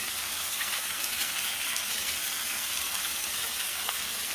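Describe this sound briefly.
Water of a small rocky garden stream running and trickling over stones: a steady rush of water that grows gradually louder.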